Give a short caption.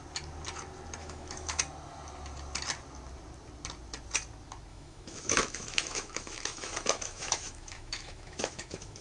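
Plastic dog puzzle feeder clicking and clacking as a dog noses and paws at its sliding lids: scattered irregular taps with a few louder knocks.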